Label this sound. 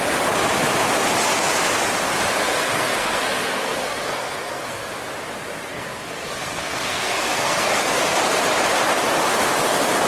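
surf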